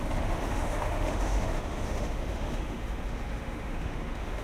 Berlin: Vermessungspunkt Friedel- / Pflügerstraße - Klangvermessung Kreuzkölln ::: 29.05.2012 ::: 13:18